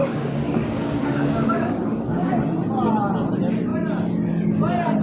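Spectators' voices calling out and chatting at a small-sided football match, with several rising-and-falling shouts in the second half, over a steady low hum.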